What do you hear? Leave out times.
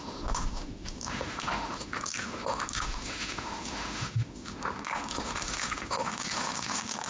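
Close-miked eating of pizza: bites and chewing with many sharp, irregular mouth clicks.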